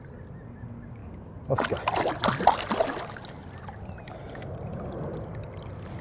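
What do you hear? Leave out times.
Water splashing in the shallows as a released carp kicks away from the angler's hands.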